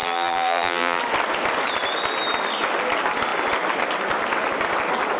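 Congregation applauding, a dense steady clapping, with a few high held calls over it in the first three seconds.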